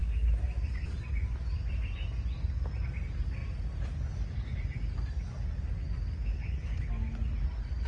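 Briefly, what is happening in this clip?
Outdoor yard ambience: birds chirping and insects calling over a steady low rumble.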